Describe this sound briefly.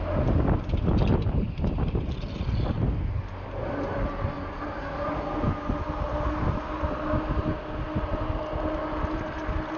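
The electric hub motor of a 48-volt fat-tire e-bike whines at a steady pitch while riding under power, over wind noise on the microphone and the rumble of fat tyres on pavement, with small knocks from bumps.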